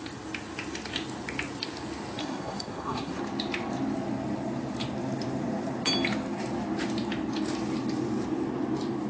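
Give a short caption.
Potato-and-beef balls deep-frying in a pot of oil: a steady crackle with many small pops, and a metal slotted spoon clinking against the pot.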